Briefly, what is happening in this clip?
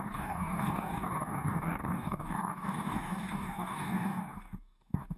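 Skis sliding and carving through snow, heard through a GoPro mounted low on the ski with wind buffeting its microphone.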